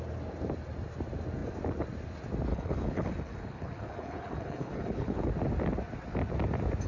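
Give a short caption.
New Holland 1282 Haycruiser self-propelled baler running and creeping up onto a flatbed trailer, its engine a steady low rumble with occasional knocks and clanks as it climbs the deck. Wind buffets the microphone.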